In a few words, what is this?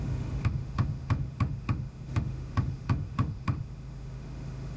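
hammer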